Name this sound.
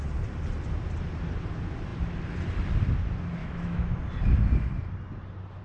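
vehicle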